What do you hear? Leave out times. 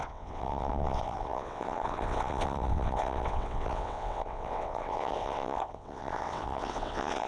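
Hockey skate blades scraping and carving across outdoor rink ice in an irregular stream of strides and stops, with wind rumbling on the camera's microphone.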